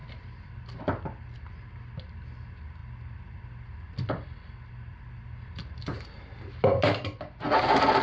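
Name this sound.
plastic bag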